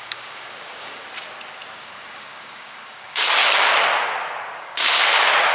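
VSA-ST Gen 2 semi-automatic shotgun firing full-power buckshot: after a few faint clicks, three shots come about a second and a half apart, starting about halfway in. Each shot is followed by a long echo that fades away.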